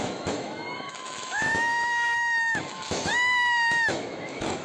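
Aerial fireworks crackling and popping in a rapid run of sharp cracks. About one and a half seconds in, and again about three seconds in, a loud high-pitched steady tone sounds over them, each held about a second.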